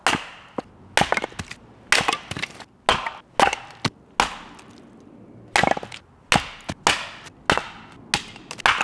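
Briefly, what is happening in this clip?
Small wooden-handled hatchet splitting a log on a chopping stump.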